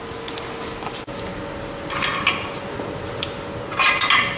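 Small clicks and short crinkles from a plastic gel jar being handled and the crumpled foil over its top being rustled, loudest in a cluster about three and a half seconds in.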